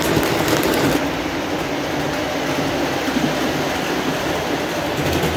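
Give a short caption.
Lionel O-gauge Amtrak passenger train rolling on three-rail tubular track: a steady rumble of wheels on the metal rails, dense with fine clicks.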